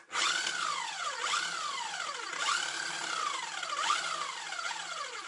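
KitchenAid food processor pulsing as it chops tomato, onion and herbs. The motor whine rises and falls about once a second, with a short stop just after the start.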